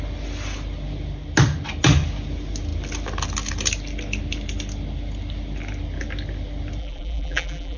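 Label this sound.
egg cracking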